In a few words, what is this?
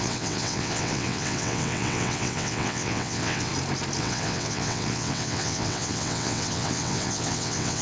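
drilling rig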